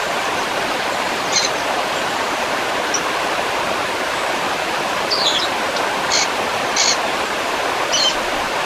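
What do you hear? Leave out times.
Waterfall rushing steadily.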